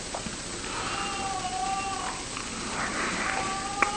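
A cat meowing faintly: two long drawn-out calls, the first about a second in and the second starting near three and a half seconds.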